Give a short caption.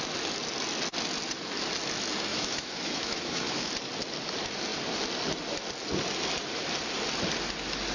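N gauge model trains running over the layout's track: a steady, dense rattle of small metal wheels on the rails and rail joints, with fine clicks through it.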